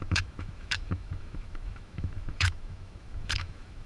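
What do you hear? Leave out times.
Mountain bike riding downhill over a rough, overgrown singletrack, picked up by a camera on the rider: a steady low rumble of tyres and frame, with sharp clicks and knocks of chain and frame over bumps.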